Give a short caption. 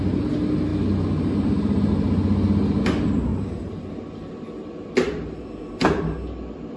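Geared traction lift machine running a trip.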